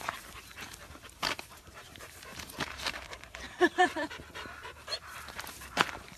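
Akita dogs panting, with scattered sharp clicks and a short pitched vocal sound about three and a half seconds in.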